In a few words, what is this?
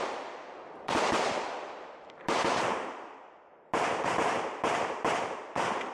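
gunshot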